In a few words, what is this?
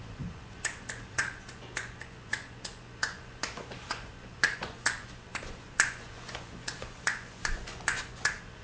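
finger snapping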